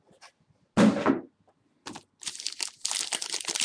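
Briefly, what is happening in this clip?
Foil trading-card pack being torn open and its wrapper crinkled by hand.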